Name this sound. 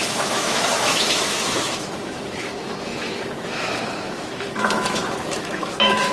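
simmering pot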